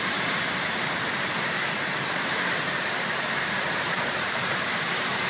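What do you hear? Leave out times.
Steady rain from a thunderstorm falling on wet pavement, an even hiss that does not let up.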